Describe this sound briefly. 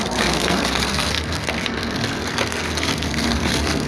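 A cat crunching dry kibble at close range, with many short irregular crackling clicks from the chewing and the crinkle of the plastic food bag.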